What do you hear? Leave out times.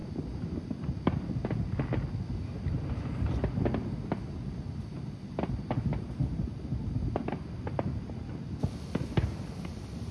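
Many distant consumer fireworks going off across the city.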